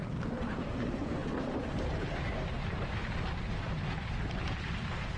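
Wind buffeting the camera microphone while riding a bicycle: a steady, heavy low rumble with scattered small clicks and rattles.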